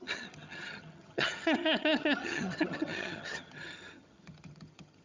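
A man laughing briefly into a close microphone, a run of short pitched "ha" pulses about one and a half seconds in. It is followed near the end by a few faint laptop keyboard clicks.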